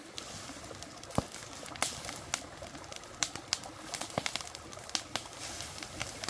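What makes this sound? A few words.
brush fire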